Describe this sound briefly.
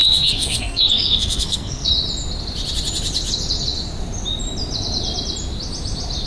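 Several songbirds singing at once, with overlapping trills, rattling phrases and short whistled notes, over a faint steady hiss.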